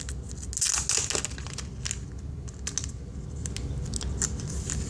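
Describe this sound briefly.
Crinkling and crackling of a clear plastic wrapper around a card packet as it is handled and opened.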